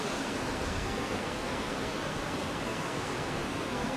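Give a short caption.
Steady rushing of a waterfall and the stream below it, an even noise with some wind buffeting the microphone.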